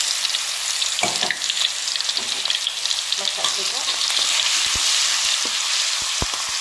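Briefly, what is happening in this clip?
Blended onion and garlic paste frying in hot cooking oil: a dense sizzle, loudest as it starts and easing slowly. A metal spatula scrapes and taps the pan now and then as the paste is stirred.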